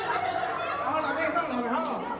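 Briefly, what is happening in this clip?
Overlapping chatter of a group of adults and children talking at once, no one voice standing out.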